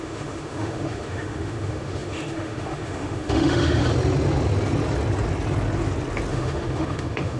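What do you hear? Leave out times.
Thick meat curry simmering and bubbling in a karahi at the stage where the oil has separated from the masala.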